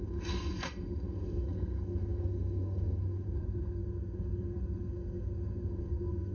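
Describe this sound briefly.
Steady low rumble and hum inside a railjet passenger coach. Early on there is a brief rustle.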